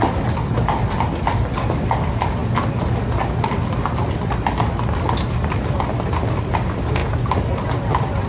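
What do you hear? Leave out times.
Horses' hooves clip-clopping irregularly on the asphalt road as the horses walk past, over a steady high-pitched whine.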